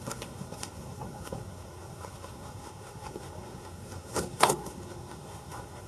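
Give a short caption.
Holland Lop rabbit munching cabbage leaves up close: irregular soft crunching and clicking of chewing.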